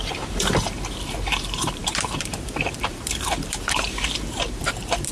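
A person chewing a bite of sauced fried chicken close to the microphone, with irregular crunches and mouth clicks.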